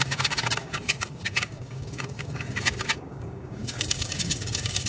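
Small plastic-bristled brush scrubbing the inside of a stained stainless steel exhaust tip in quick, uneven strokes, pausing briefly about three seconds in before scrubbing again.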